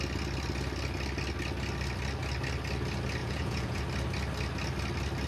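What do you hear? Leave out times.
Tractor's diesel engine running steadily under load, driving a crop cutter machine that is being fed bundles of dry harvested crop. One continuous loud mechanical drone that does not change.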